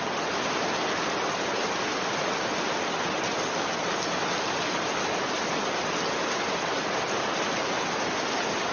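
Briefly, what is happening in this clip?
Steady rain, an even hiss of many drops with no single taps standing out and no change in strength.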